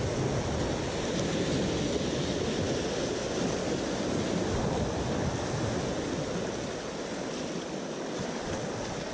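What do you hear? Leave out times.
Sea surf breaking and washing over shore rocks, mixed with wind buffeting the microphone.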